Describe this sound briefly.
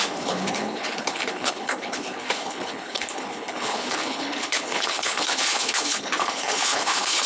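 Cardboard boxes being handled and opened by hand: flaps and cardboard rustling and scraping, with scattered sharp knocks of the boxes against a wooden table.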